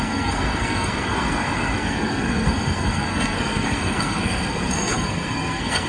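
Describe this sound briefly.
Street ambience: a steady low rumble of road traffic.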